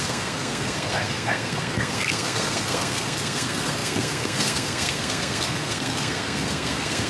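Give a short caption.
Steady outdoor background hiss in wooded, leaf-covered ground.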